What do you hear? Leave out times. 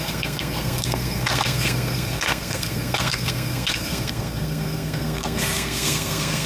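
Kitchen scissors snipping open a plastic food bag and the plastic noodle packaging crinkling and rustling in the hands, many sharp clicks and crackles.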